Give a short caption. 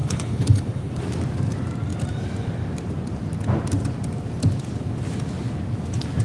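Typing on a laptop keyboard: faint, irregular key clicks over quiet room tone.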